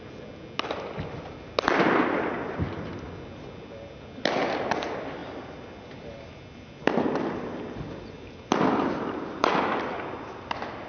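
Baseballs smacking into catchers' mitts, about eight sharp pops at irregular intervals, each leaving a long echo around a large gymnasium.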